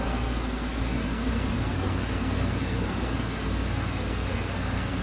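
Steady low mechanical hum with a constant drone and an even hiss over it.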